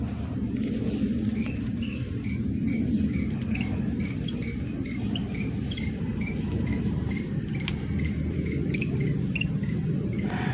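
Outdoor rural ambience: a steady high insect drone with a bird chirping over and over, about two to three short chirps a second. Near the end a longer call with several wavering pitches comes in.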